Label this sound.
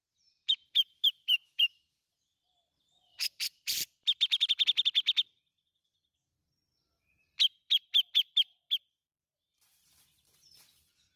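bulbul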